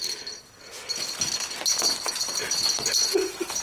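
A cat chewing and rustling a plastic bag: a string of sharp crinkles and clicks starting about a second in, with a couple of short cat vocal sounds near the end.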